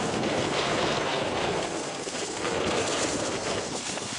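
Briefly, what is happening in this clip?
Storm wind blowing over a harbour breakwater and buffeting the microphone, with the rushing noise of breaking waves and spray.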